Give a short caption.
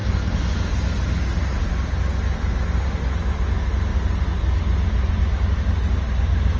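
A 1966 Corvette L79 327 V8 idling steadily after a cold start, with a deep, even rumble.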